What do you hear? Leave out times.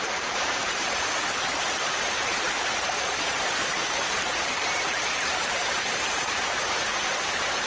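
Shallow stream babbling steadily as it runs over gravel and around a clump of grass and debris.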